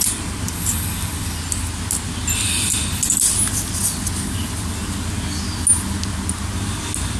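A handful of small, sharp clicks and taps as a pedal spindle and small metal tools are handled, the loudest a little before the middle, over a faint low hum.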